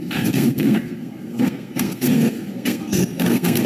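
Indistinct murmur of voices in a meeting room, with scattered knocks and rustles as people settle in.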